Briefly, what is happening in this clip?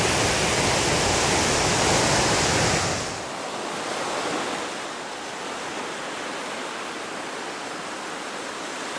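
Ocean surf breaking and washing ashore.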